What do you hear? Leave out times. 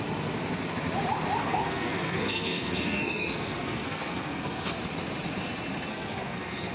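Steady roadside traffic noise, with a faint high beep repeating on and off and a few brief chirps and a click.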